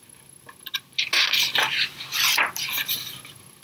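Pages of a picture book being turned by hand: a few soft paper rustles and light clicks, starting about a second in.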